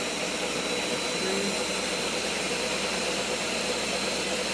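Ninja BL660 Professional 1100-watt blender running with an empty pitcher, a loud, steady whirring rush of motor and spinning blades with a high steady whine.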